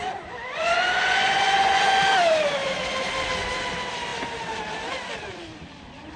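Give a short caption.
Electric RC catamaran's motor whine on a full-throttle run.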